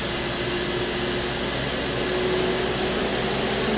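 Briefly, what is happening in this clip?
TIG welding arc on steel: a steady hiss and buzz that starts suddenly.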